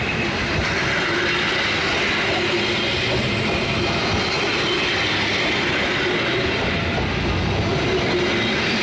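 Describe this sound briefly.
Passenger coaches of the Taksaka train rolling past at close range while being shunted: a steady rumble with wheels clattering over the rail joints.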